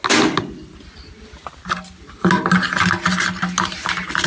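Diesel poured from a plastic cup into a tractor's fuel tank, a short splashing rush just after the start. From about two and a half seconds in, a steady low hum with clicks and knocks over it.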